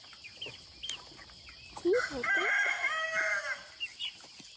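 Chickens in a pen clucking softly, with one rooster crow about two seconds in that lasts about a second and a half.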